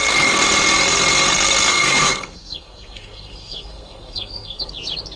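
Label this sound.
car engine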